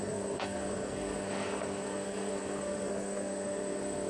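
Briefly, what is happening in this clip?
Steady electrical hum with a few light clicks and knocks.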